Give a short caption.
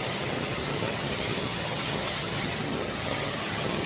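Pressure washer jet spraying water onto a car's engine bay to rinse off degreaser: a steady hiss of spray with a hum underneath.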